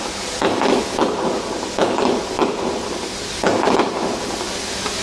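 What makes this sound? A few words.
fireworks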